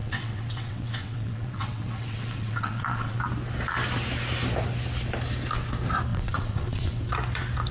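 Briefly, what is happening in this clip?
A puppy chewing dry kibble out of its bowl while lying down: irregular crunching and clicking as it bites and chews the pieces, with a steady low hum underneath.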